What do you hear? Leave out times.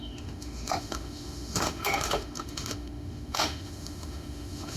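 Blue corrugated plastic pool vacuum hose being handled and uncoiled: a few sharp plastic clacks and knocks.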